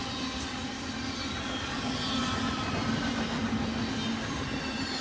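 Double-stack intermodal train's container-laden well cars rolling past at speed: a steady rumble and rattle of steel wheels on the rails, growing a little louder about two seconds in.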